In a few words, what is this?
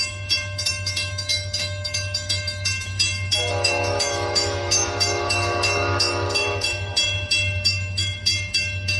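crossing bell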